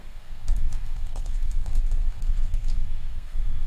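Typing on a computer keyboard: a quick run of key clicks, an email address being entered, starting about a second in and stopping shortly before the end.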